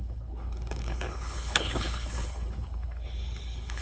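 A paper page of a large printed book being turned by hand: soft rustling with a few crisp clicks, the sharpest a little under two seconds in, over a low steady hum.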